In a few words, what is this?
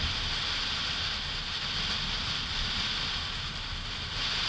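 car wind noise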